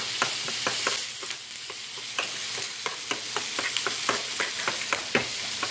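A spoon stirring butter into thick mashed potatoes in a metal pot, with irregular clicks and knocks against the pot a few times a second. Behind it runs a steady sizzle from salmon, onions and bell peppers sautéing in a skillet.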